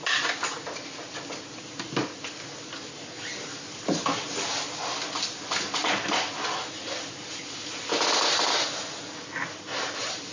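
Handling noises from a handheld antenna analyzer's plastic case and its battery pack being taken off and set down on a table: a few sharp clicks and knocks, then a short rasping scrape about eight seconds in.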